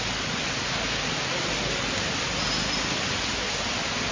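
Steady outdoor background noise: an even hiss over a low rumble, with no distinct event standing out.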